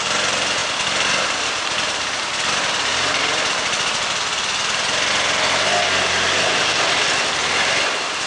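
Off-road motorcycle engine running faintly and steadily at a distance, under an even background hiss.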